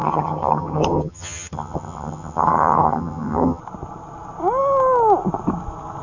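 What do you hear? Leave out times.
Underwater sound from a camera held below the surface during a freedive.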